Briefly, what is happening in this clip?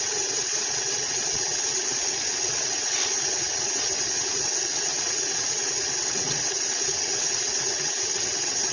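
KitchenAid Artisan stand mixer running steadily as it creams butter and sugar in its steel bowl.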